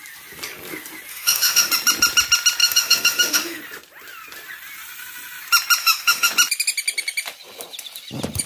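Squeaker in a plush dog toy squeaking in quick runs of about five squeaks a second, with short pauses between runs, as a French bulldog chews it.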